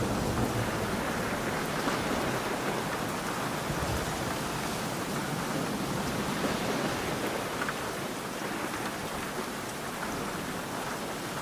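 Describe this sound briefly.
Thunderstorm: steady heavy rain with thunder.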